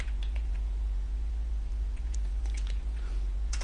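Computer keyboard keys clicking in a scattered run of separate keystrokes, with two louder clicks close together near the end. A steady low electrical hum runs underneath.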